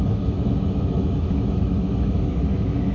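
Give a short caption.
Gas package unit running with its newly replaced induced draft motor.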